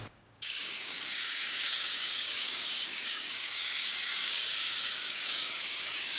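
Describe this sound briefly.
Compressed-air blow gun rigged as a homemade venturi sprayer, drawing water up a pen tube from a small bottle and spraying it.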